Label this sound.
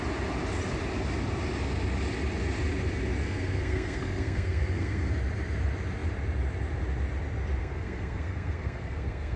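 train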